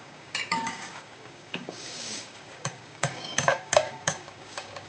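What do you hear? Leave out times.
Metal tools and motorcycle parts clinking and knocking as they are handled.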